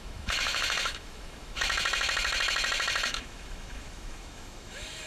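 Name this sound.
airsoft gun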